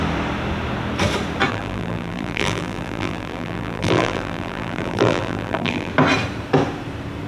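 Kitchen knife chopping chillies on a plastic cutting board: about ten sharp, irregularly spaced knocks, the loudest in the middle.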